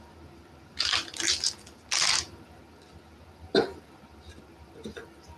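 A clear plastic bag rustling as cotton-ball craft snow is pulled from it and pressed into a box: a few short bursts in the first half, then a single sharp click.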